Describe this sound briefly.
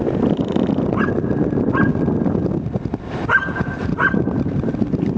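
A dog barking: five short barks, mostly in pairs.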